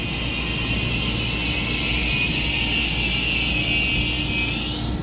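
Taiwan Railway EMU3000 electric multiple unit pulling slowly into the platform: a steady high whine over the low rumble of the train. The whine rises briefly and cuts off about five seconds in as the train slows.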